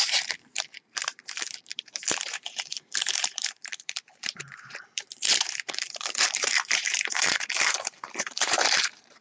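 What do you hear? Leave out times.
Foil wrappers of 2017 Donruss baseball card packs being torn open and crinkled by hand.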